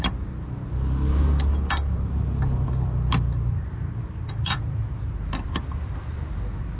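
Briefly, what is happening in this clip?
Metal hand tools clinking and clicking irregularly as a wrench is fitted to and turned on the power-steering pressure-line fitting of a hydroboost brake booster, and tools are picked out of a toolbox. The clicks are sharp and scattered over a low background rumble.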